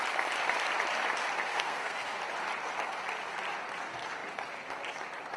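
Audience applauding: dense, even clapping that slowly fades.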